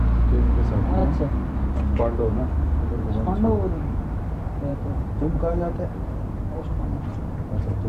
Berlin: Vermessungspunkt Friedelstraße / Maybachufer - Klangvermessung Kreuzkölln ::: 03.06.2011 ::: 01:51